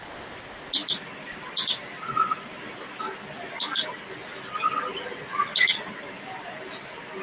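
Computer mouse double-clicking: four pairs of sharp clicks, one to two seconds apart.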